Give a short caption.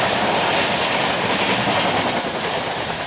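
Indian express trains running through a station at speed, the coaches rushing past with a rhythmic clatter of wheels over rail joints.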